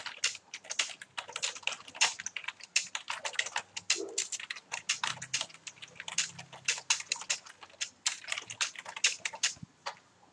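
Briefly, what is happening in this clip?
Typing on a computer keyboard.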